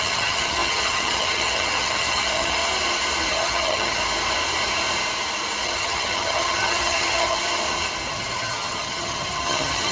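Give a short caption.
Car FM radio tuned to a distant station, Tucson's 92.1 KFMA, received by FM skip: a steady rush of static hiss with faint, wavering station audio underneath, the sign of a weak long-distance signal.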